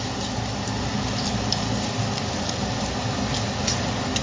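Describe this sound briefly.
Eel fillets and a tin dish of garlic in oil sizzling on a charcoal grill.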